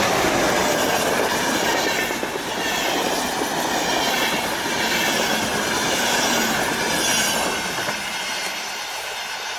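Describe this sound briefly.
A PKP Intercity EU44 Husarz electric locomotive and its passenger coaches pass at speed without stopping.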